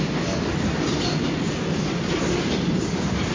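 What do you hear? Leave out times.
A WAG-9H electric locomotive hauling a BCNAM covered-wagon freight train approaches and runs through at speed.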